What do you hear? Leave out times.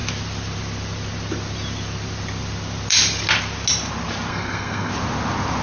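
Steel bonsai scissors snipping twigs on a shinpaku juniper.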